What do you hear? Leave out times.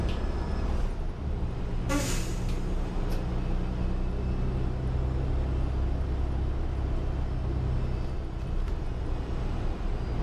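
Interior ride noise of a moving 2015 Gillig Advantage transit bus: a steady low engine and drivetrain drone with road noise and rattles.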